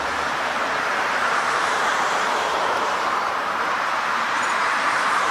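Steady outdoor background noise: an even, unbroken hiss with no distinct bird call standing out.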